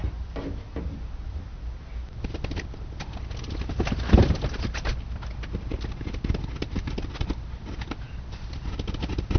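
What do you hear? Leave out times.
Irregular knocks and clicks from hands-on work.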